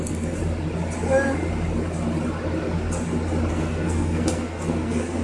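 A steady low hum throughout, with a few faint clicks of plastic clothes hangers being handled. About a second in comes a brief muffled voice sound from a mouth full of hangers.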